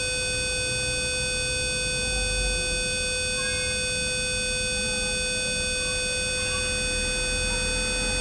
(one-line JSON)
{"title": "Rambouillet, France - Doorbells problem", "date": "2019-01-01 17:00:00", "description": "Walking in the Rambouillet city, I was intrigued by a curious sound. It's a doorbell problem. I stayed behind and recorded the unpleasant whistling. An old lady explains me it doesn't work and bawls out her small dog.", "latitude": "48.64", "longitude": "1.83", "altitude": "155", "timezone": "GMT+1"}